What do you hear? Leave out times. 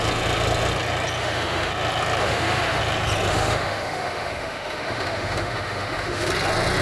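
John Deere 5050D tractor's three-cylinder diesel engine running steadily under load while it drives a rotary tiller through the soil.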